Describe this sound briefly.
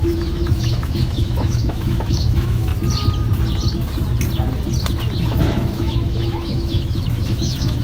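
Puppies suckling at their mother's teats, with soft clicking and smacking sounds throughout.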